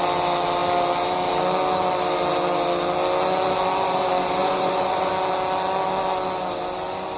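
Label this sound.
drone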